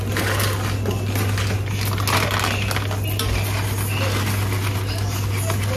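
Kitchen handling sounds: a plastic bag of crispy fried onions rustling as it is shaken over a pot of biryani, with light clinks of utensils against cookware, over a steady low hum.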